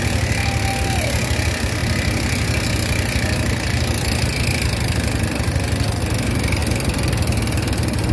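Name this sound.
bicycle freehub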